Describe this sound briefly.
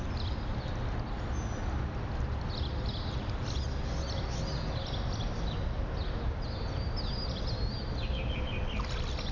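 Swimming-pool water sloshing and lapping right at a microphone set at the water's surface, a steady wash of noise. Birds chirp over it in short, wavering calls throughout.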